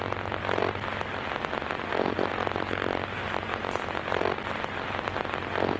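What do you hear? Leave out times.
2001 Ford F-250 Super Duty's 6.8-litre V10 idling, its exhaust heard close: a steady low hum under an even rushing noise.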